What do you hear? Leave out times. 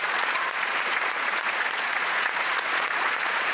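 Audience applauding steadily at the close of a concert band's piece: dense, continuous clapping.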